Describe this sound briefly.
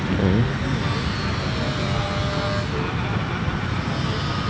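Steady roadside street noise: a low traffic rumble with faint voices in the background.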